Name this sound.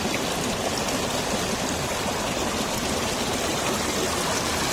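stream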